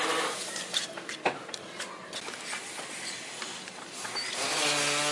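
Steel trowel scraping and tapping wet mortar against a rendered concrete wall, with a few sharp clicks. About a second before the end a steady motor hum comes in.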